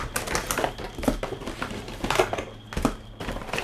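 A trading-card box and its plastic-wrapped packs being handled, opened and set down: irregular crinkling with light clicks and taps.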